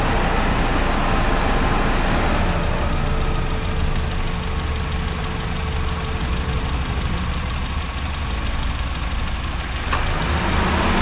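Honda Fit GD3 engine idling with the air-conditioning compressor cycled on and off. About nine and a half seconds in there is a click, and the running note rises and gets a little louder as the compressor clutch engages. The compressor whine that came from low refrigerant has gone quiet.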